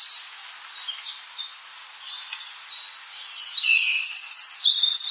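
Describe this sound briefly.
Birds singing: phrases of rapid high trills and whistling chirps, coming in several spells with quieter gaps between them.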